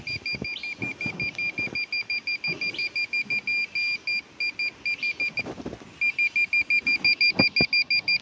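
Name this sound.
satellite meter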